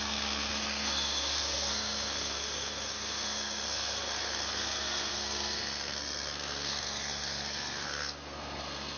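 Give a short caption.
Table saw fitted with a dado head cutter running with a steady hum.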